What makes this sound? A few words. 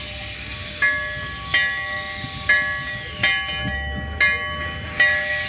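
locomotive bell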